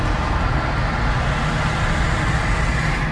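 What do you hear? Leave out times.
Steady road and engine noise of a car driving at speed, heard from inside the cabin.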